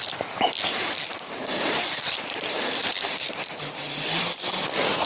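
Fishing reel being worked against a hooked pike, giving irregular mechanical clicks and ratcheting.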